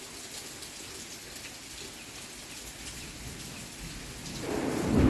Soundscapes > Nature
STORM-Samsung Galaxy Smartphone, CU Thunder Rumbles, Crashes, Rain Nicholas Judy TDC
Thunder rumbles and crashes with rain.